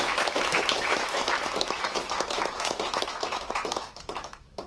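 Audience applauding, many hands clapping at once, thinning out to a few scattered last claps near the end.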